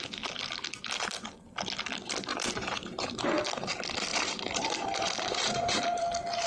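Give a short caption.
Thin clear plastic bag crinkling and rustling in the hands as a braided earphone cable is worked out of it, with many small sharp crackles.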